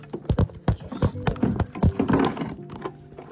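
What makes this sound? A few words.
hand tools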